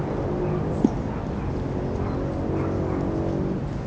Chaumont-Gistoux, Belgique - Horses
In the center of Gistoux, horses are exhaust with the flies. Regularly, they chase these flies with noisy fblblblbl. In the background, the Gistoux bells ring four.
15 August 2016, ~16:00